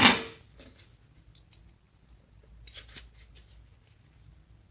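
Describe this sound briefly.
Handling noise from gloved hands working a bare phone circuit board and small plastic repair tools: short rustles, scrapes and light clicks.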